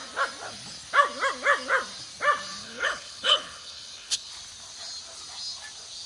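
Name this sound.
dog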